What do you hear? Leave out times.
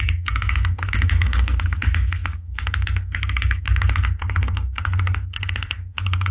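Typing on a Geonworks F1-8X mechanical keyboard, with lubed MilkyTop Creamsicle switches on an aluminium plate in an O-ring gasket mount and GMK Froyo ABS keycaps.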